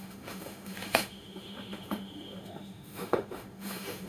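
Cardboard shipping box being opened by hand: scattered crackles and tearing of the cardboard, the sharpest about a second in.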